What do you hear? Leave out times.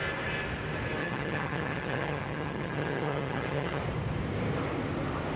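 Boeing 757 twin jet engines at takeoff thrust as the airliner rolls, rotates and climbs away: a steady loud roar.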